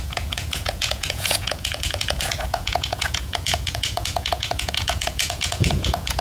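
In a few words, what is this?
game controller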